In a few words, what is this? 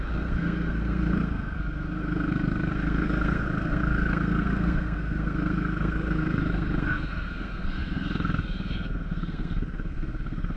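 dirt bike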